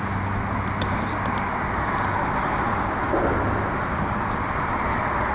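Road traffic on the highway bridges overhead: a steady wash of tyre and engine noise, with a low hum that fades out about four seconds in.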